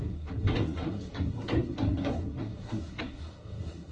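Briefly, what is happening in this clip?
A cloth rubbing and wiping glass shower panels and their frame, in stretches of scuffing broken by short taps and knocks against the enclosure.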